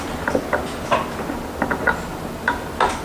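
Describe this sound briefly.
Small screwdriver turning a screw into the side of a tiny box camera's mounting rack: a string of light, irregular clicks.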